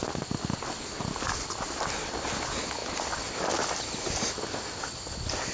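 Footsteps through tall weeds and overgrown grass, with irregular crunches and plants swishing against legs as people push along a path.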